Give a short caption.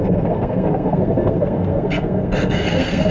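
Small toy RC submarine's electric propeller motor humming steadily, heard underwater through a GoPro housing.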